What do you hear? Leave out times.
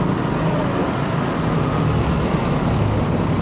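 Steady road traffic noise from vehicles passing on a city street.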